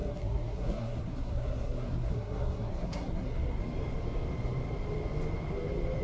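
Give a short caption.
Interior sound of an MTR SP1900 electric multiple unit pulling away: the traction motor and inverter whine rises in pitch in several parallel tones as the train accelerates.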